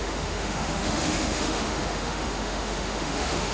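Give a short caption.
WashTec rollover car wash gantry at work: rotating wash brushes sweeping over a car body and water spray jets hitting it, making a steady rushing, splashing noise that slowly swells and eases.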